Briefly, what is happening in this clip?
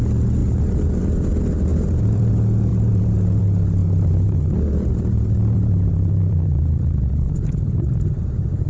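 Yamaha MT-07's 689 cc parallel-twin engine through a Yoshimura exhaust, riding under way, its note rising and falling with the throttle.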